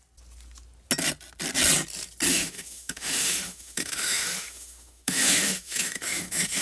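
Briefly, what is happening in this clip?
Thick frost in a freezer scraped with a flat scraper blade, in repeated short scraping strokes.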